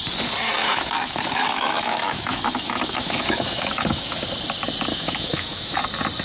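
Ox-drawn wooden plough being worked through stony hillside soil: a burst of scraping and rustling about half a second in, then scattered knocks and clicks, over a steady high drone of insects.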